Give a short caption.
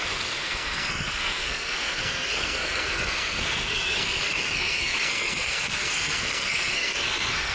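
Crushed-stone ballast pouring from the bottom doors of slowly moving railway hopper wagons onto the track: a steady rushing rattle of stones, with the wagons rolling along the rails.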